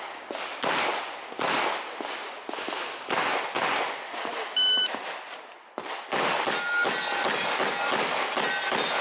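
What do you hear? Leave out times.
Walther PDP Fullsize pistol fired rapidly in quick strings of shots, with short breaks between strings as the shooter moves between positions.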